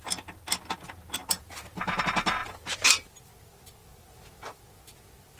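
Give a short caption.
Steel hydraulic fittings being handled, screwed into a hydraulic valve block and tightened with a wrench: scattered metal clicks, taps and scrapes, with several clusters of rapid clicking.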